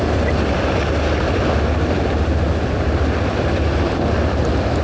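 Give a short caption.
Steady low drone of a boat engine, mixed with a constant rush of wind and water.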